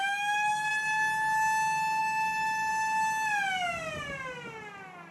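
Blasting warning siren winding up over about a second, holding one steady tone for about three seconds, then winding down slowly: the warning sounded before a covered shot in granite is fired.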